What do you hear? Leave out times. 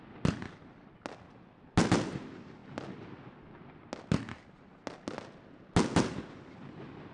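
Svea Trippel Decker compound firework cake firing a rapid, continuous barrage.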